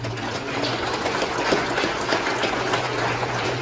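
Congregation applauding: a dense, even patter of many hands clapping, with a low steady hum underneath.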